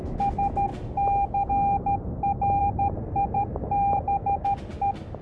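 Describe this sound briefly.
Morse code: a single steady beep tone keyed in short and long beeps (dots and dashes), spelling out a message, over a low background rumble.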